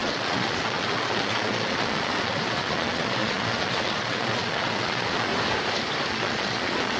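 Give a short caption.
Heavy hail and rain pelting down in a dense, loud, steady clatter, drumming on the garage roof overhead.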